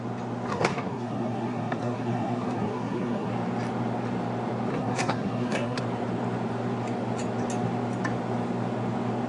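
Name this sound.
hand tools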